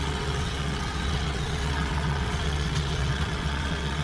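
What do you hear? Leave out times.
Ursus 1014 tractor's diesel engine running steadily under load while pulling a cultivator, heard from inside the cab, with a steady whine alongside the engine note.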